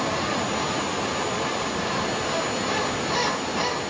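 Hydraulic pumps running with a loud, steady hum while the Airbus A320's landing gear extends during a gear swing test. A few short, high squeaks come near the end.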